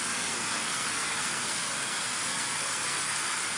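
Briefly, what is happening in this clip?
A waterfall plunging into a pool: a steady, even rush of falling water.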